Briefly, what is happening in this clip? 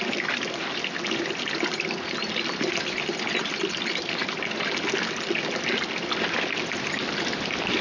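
Water poured and mixed by hand into mud for plastering a floor: continuous wet sloshing and trickling with many small splashes.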